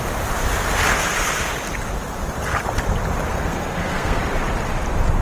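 Surf washing and foaming around a person standing in the sea, with wind buffeting the phone's microphone as a low rumble. A louder hissing wash of water comes about a second in.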